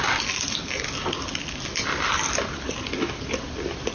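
A person chewing a mouthful of fried food, faint, with a soft crunch at the start and a few small crunches and clicks after.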